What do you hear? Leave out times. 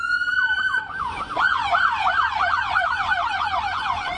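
Police car siren.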